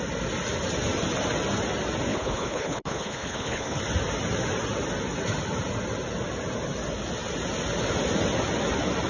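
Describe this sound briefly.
Ocean surf washing on a shore.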